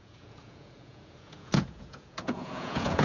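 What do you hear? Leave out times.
Pull-out refrigerator drawer under the bunk of a truck cab being handled.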